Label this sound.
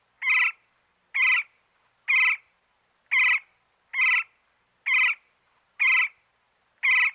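woodpecker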